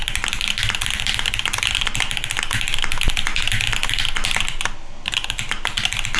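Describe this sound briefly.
Continuous fast typing on a Duck Orion v2.5 custom mechanical keyboard with a polycarbonate plate, lubed and filmed TKC Fierce Girls switches and ePBT keycaps: a rapid stream of keystrokes.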